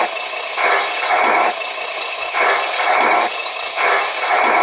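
Gear changes on a 1/14 RC truck setup with a GT Power sound and light system: the shift servo is stepped through first, second and third from the transmitter. Each shift is a pair of short bursts, repeating about every second and a half over a steady background sound.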